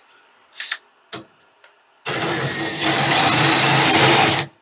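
Cordless drill-driver driving in a microwave's mounting screws: two steady runs of about two seconds each with a brief stop between them, after a couple of light knocks as the screw is set.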